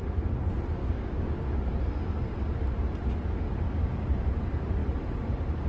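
Steady low hum and rumble inside an SMRT T251 metro car standing at a station platform with its doors open, the stationary train's on-board equipment running while it dwells at the stop.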